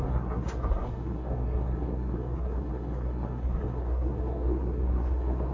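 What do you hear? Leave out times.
Engine and tyre noise of a moving car heard from inside the cabin.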